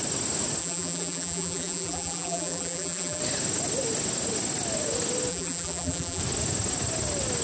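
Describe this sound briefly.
Insects trilling in a faint, steady, high-pitched drone.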